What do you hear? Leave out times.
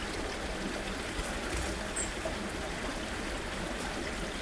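Steady rush of a small stream flowing over rocks.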